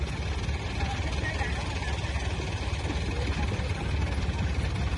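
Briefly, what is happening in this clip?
Diesel engines of a Mahindra Arjun 605 and a John Deere 5305 tractor running hard under load as the two pull against each other in a tug of war, with a heavy, steady low drone.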